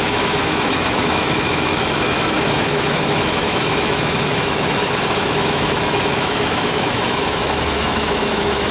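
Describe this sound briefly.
Demag AC 615 mobile crane's diesel engine running steadily while its boom is lowered.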